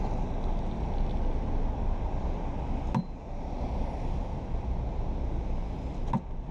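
Street traffic on a wet road: cars passing with a steady rumble, and two sharp knocks, about three and about six and a half seconds in.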